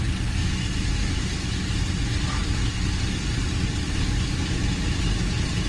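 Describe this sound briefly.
A car idling, heard from inside the cabin as a steady low rumble.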